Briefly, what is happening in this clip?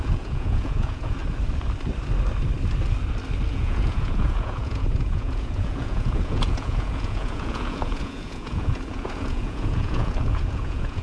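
Wind buffeting the microphone of a camera on a mountain biker descending a dirt trail, under the rolling of the tyres and a steady clatter of the bike rattling over bumps.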